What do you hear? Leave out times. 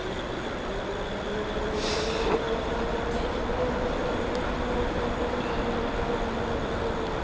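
Electric bike motor whining at speed, its pitch rising, falling and rising again with the speed of the ride, over steady wind and road noise. A few sharp knocks break in now and then.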